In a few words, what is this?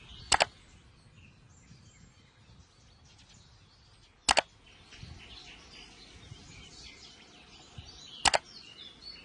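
birds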